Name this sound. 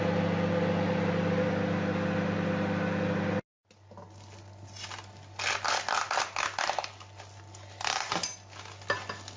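microwave oven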